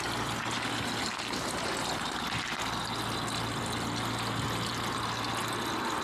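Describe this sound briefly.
Water running from a garden-hose trigger nozzle into a car's coolant filler, topping up an engine cooling system that had run out of coolant. A steady rushing hiss with a few sharp clicks.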